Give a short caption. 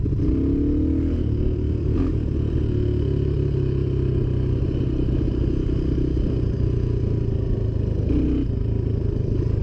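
Dirt bike engine heard from the bike itself while riding along a dirt trail, running steadily, its pitch rising and falling as the throttle opens and closes.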